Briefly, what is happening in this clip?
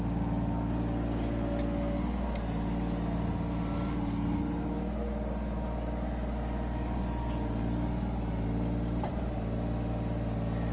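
Kobelco mini excavator's diesel engine running steadily under load from the operator's seat, while the hydraulics work the boom and bucket digging and dumping soil.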